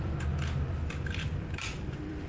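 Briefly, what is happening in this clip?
Scattered light clicks and scrapes of a metal tool being twisted inside the brass barrel of an Estrella Parco foot pump, to work loose the part held inside, over a steady low hum.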